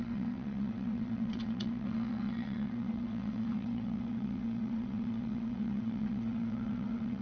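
Small electric motor of a rotating display turntable humming steadily, with a couple of faint ticks about one and a half seconds in.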